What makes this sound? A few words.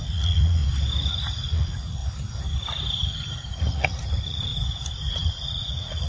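insect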